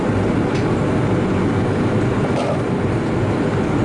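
Steady low roar of a professional kitchen's ventilation and running equipment, with a faint click or two.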